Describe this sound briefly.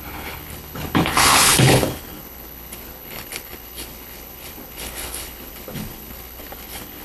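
Washcloth rubbing and wiping over the face to take off a dried clay mask: faint, scratchy scrubbing strokes.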